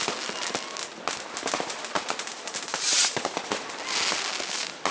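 New Year's Eve fireworks and firecrackers going off across a city: a dense, irregular rattle of bangs and cracks, with one louder rushing burst a little past halfway.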